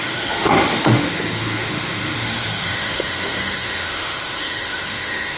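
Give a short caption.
Steady room hum with a faint high whine.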